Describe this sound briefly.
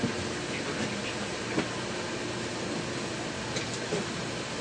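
Inside a LiAZ 6213.21 articulated diesel bus.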